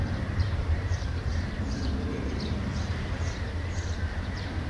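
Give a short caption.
Steady low rumble of a distant Boeing 767's jet engines passing overhead, with frequent short, high bird chirps over it.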